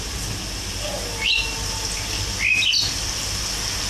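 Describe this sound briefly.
Steel spatula scraping and knocking against a non-stick kadai as marinated mutton and onions are stir-fried, over the sizzle of the meat frying in oil.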